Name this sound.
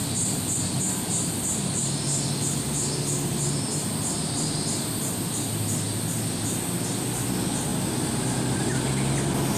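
insect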